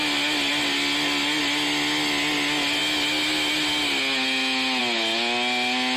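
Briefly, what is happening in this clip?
Chainsaw running steadily at high revs.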